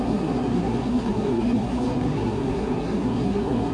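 Window air conditioner running with a steady, even hum.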